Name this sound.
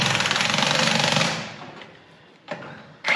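impact wrench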